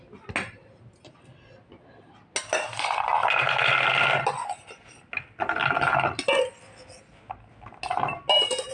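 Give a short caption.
Stainless steel bowls and a metal spoon clattering as raw green chickpeas are scraped and tipped from one bowl into another.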